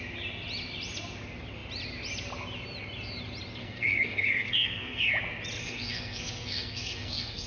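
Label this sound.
birds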